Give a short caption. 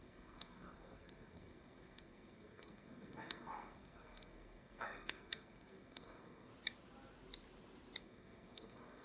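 Knitting needles clicking faintly and irregularly as stitches are knit along a plain row.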